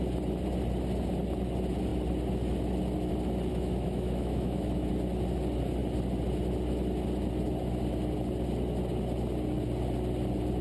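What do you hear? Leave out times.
Cessna 152's four-cylinder Lycoming engine and propeller droning steadily in cruise flight, heard from inside the cabin.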